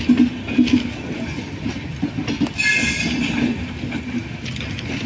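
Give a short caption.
Passenger train coaches rolling past as the train arrives, a steady rumble with wheels clattering over rail joints.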